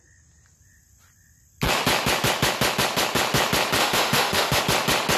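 KEL-TEC PLR-22 .22 LR semi-automatic pistol firing a fast, unbroken string of shots, about seven a second, starting about one and a half seconds in and stopping near the end. The gun cycles round after round without a stoppage after the factory honed its chamber.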